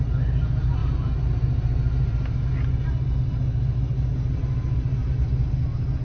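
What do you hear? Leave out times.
Steady low rumble of road vehicles, with faint voices talking underneath.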